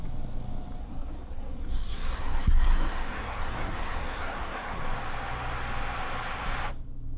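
Electric motor of a power reclining home theater chair running for about five seconds as the back reclines toward the wall, with a single knock shortly after it starts, then cutting off suddenly.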